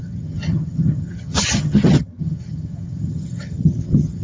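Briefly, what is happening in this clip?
Felt-tip marker tapping and scraping on a whiteboard as words are written, in short strokes over a low steady hum.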